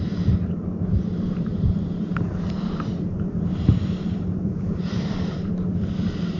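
A white Shiba Inu breathing through its nose right at the microphone: repeated hissing breaths, roughly one a second, with a few small clicks. A steady low hum runs underneath.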